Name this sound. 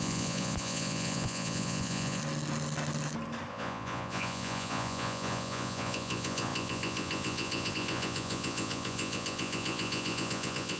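welder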